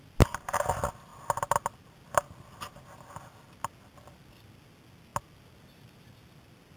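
Mountain bikes passing close by on a gravel dirt track: a quick run of sharp clicks and rattles with a short ringing note in the first two seconds, then a few single clicks further apart.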